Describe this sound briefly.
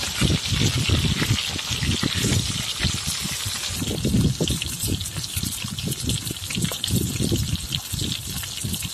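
Oil sizzling and bubbling around whole pomfret shallow-frying on a wide iron pan, with a constant crackle and frequent low pops.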